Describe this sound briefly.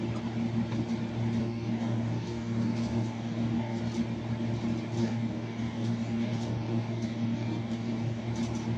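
A steady low machine hum, such as a kitchen fan or appliance motor gives.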